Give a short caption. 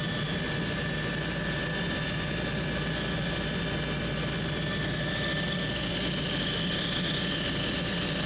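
Helicopter in flight heard from inside the cabin: a loud, steady drone of engine and rotor with a constant high whine over it.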